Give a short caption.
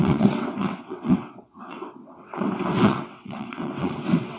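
A rolled canvas swag (Darche AD Swag 1100) being lifted and stuffed into its nylon carry bag: irregular bursts of fabric rustling and scraping, with dull knocks as the heavy roll is handled.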